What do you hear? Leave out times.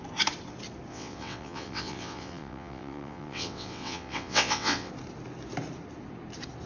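Scattered clicks and rustles of packaging and small parts being handled during an unboxing, over a steady low hum.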